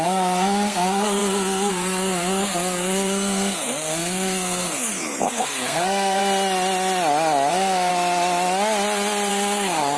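STIHL MS 500i fuel-injected two-stroke chainsaw running at high revs as it cuts into the base of a fir trunk. About halfway through, its pitch drops briefly twice and climbs back to full speed.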